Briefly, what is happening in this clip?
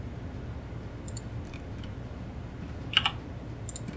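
Scattered clicks from a computer keyboard and mouse.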